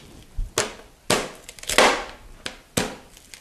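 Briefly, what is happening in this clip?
A large kitchen knife chopping a whole ear of corn into rounds, the blade cracking through the cob and knocking on a plastic cutting board: about a dozen sharp chops at uneven intervals.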